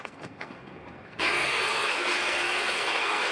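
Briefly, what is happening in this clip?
Black+Decker GTC18504PC 18 V cordless hedge trimmer running and cutting through a shrub, its motor and reciprocating blades making a steady buzz.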